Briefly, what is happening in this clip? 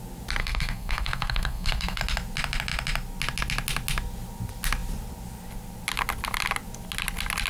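Typing on a mechanical keyboard: a Brutal60 with Akko CS Matcha Green linear switches and Akko ASA-profile doubleshot PBT keycaps. The keystrokes come in fast runs with several short pauses.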